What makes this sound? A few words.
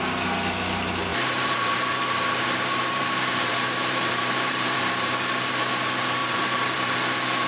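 engine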